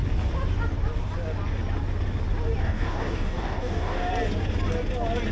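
People talking in the background over a steady low rumble.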